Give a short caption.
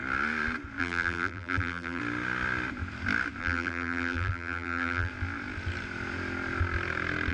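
Race quad's engine revving up and falling back again and again at race pace, with frequent thumps from the machine hitting bumps.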